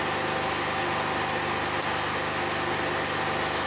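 Steady machine hum like an idling engine, even and unbroken, over a constant hiss.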